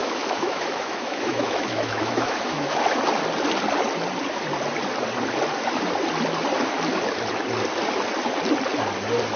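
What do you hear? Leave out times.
Shallow, fast rocky stream rushing and splashing steadily over stones.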